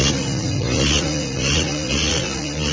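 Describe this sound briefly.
Honda CG125 single-cylinder four-stroke engine running through a chrome aftermarket muffler, revved up and let fall back again and again.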